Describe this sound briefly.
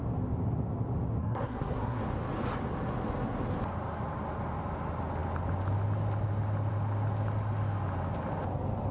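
Steady road noise and engine drone inside a moving vehicle's cabin, with a constant low hum.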